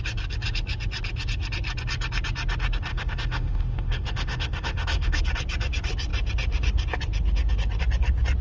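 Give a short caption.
A coin scratching the coating off a scratch-off lottery ticket in quick, rapid strokes.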